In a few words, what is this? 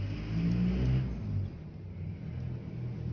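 vehicle engine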